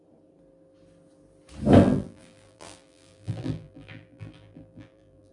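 Kitchen handling noises at a stainless steel sink: one loud thump about one and a half seconds in, a click, then a run of lighter knocks and clatter as a plastic colander is moved about in the sink.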